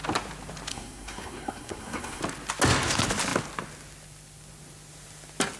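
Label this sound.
knocks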